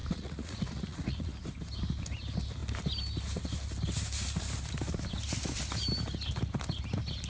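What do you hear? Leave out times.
Hoofbeats of several horses, mares with a young foal, trotting and cantering over turf and packed dirt in a quick, irregular patter of dull thuds.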